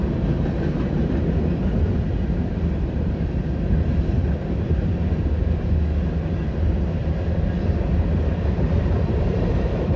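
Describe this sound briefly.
Freight cars of a mixed manifest train rolling over a steel girder bridge.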